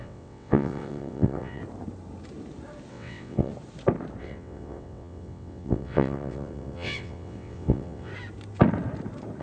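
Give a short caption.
Aerial firework shells bursting overhead: about a dozen sharp bangs at uneven intervals, each with a short echoing tail. Short pitched calls sound between the bangs.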